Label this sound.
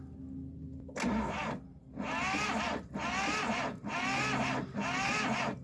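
starter motor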